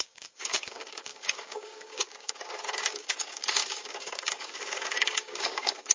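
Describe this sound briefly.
Hands handling parts inside a gas furnace's burner compartment: dense rustling and rapid small clicks.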